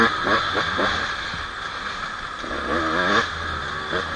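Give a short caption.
Youth dirt bike engines revving up and down in several wavering bursts over a steady background drone.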